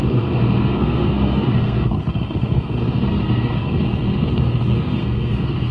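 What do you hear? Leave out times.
Static and hiss from an SDRplay RSP2 receiver's audio output as it is tuned down across the low end of the AM band between stations, with a steady low hum underneath.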